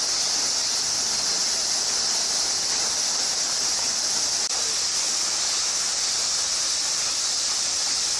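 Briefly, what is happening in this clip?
Steady summer cicada chorus, a continuous high hiss that holds at an even level without a break.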